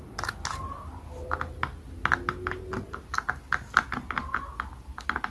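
A rod stirring tinted epoxy in a clear plastic cup, knocking and scraping against the cup's sides in a rapid, irregular run of clicks, with a few faint squeaks.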